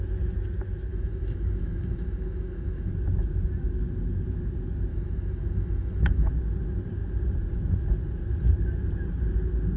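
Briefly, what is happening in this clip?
Steady low rumble of a car's engine and tyres on the road, heard from inside the cabin while driving.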